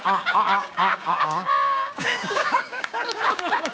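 A man imitating a tuba with his voice into a microphone: a string of short buzzing honks, about four or five a second, ending on one held note. About two seconds in, laughter breaks out.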